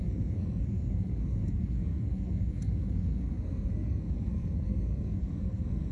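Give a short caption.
Steady low rumble of an airliner's engines and rushing air heard inside the passenger cabin during descent to landing.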